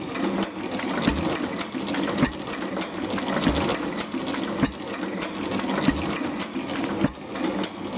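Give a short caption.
An F.M. Watkins 4 HP stationary gas engine running. It makes a steady, rapid mechanical clatter, with short low knocks recurring throughout.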